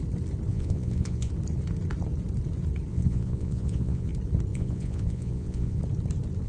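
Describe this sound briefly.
Fire burning in a fireplace, crackling with frequent small, sharp pops scattered irregularly over a low, steady rumble.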